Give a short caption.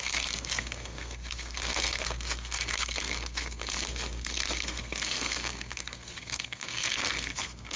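Clear slime squeezed, folded and stretched between the fingers, giving a dense run of fast crackles and pops that swell and ease with each squeeze.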